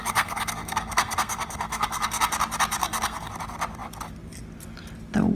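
Instant scratch-off lottery ticket being scratched with a handheld scratching tool: rapid, even back-and-forth strokes that stop about four seconds in.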